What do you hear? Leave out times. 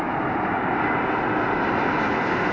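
Airbus A320-232 jetliner's IAE V2500 turbofan engines at landing-approach power as it passes low over the runway and flares, a steady jet rush with a faint whine that grows gradually louder as the aircraft comes closer.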